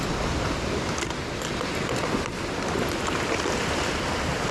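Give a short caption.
Ocean surf and wind on a rocky shore, a steady rush of noise, with a few short sharp clicks.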